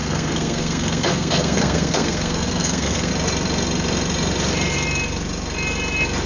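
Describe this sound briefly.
Bus engine running while stopped, heard from inside the passenger saloon.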